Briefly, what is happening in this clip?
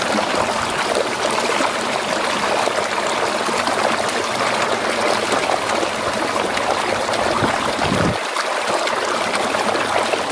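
Water swirling and draining down a whirlpool hole.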